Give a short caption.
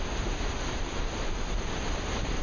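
Flood releases from Oahe Dam's outlet tunnels churning and spraying in the concrete stilling basin: a steady, unbroken rush of water, with wind buffeting the microphone.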